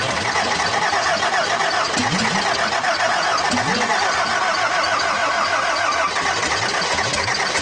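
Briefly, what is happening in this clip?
Old tractor diesel engine, bare of its bonnet, running rough in a cold start, with a flame burning at the intake to help it fire and white smoke pouring out.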